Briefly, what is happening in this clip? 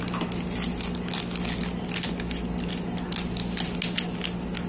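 Plastic felt-tip marker caps being pulled off and set down on paper, with markers knocking together in the hand: a string of sharp clicks and taps over a steady low hum.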